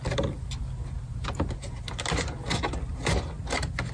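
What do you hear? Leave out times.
A slip-on splash guard being pressed and slid onto the lip of a car's front wheel arch: irregular clicks, taps and short scrapes as the flap is worked into place.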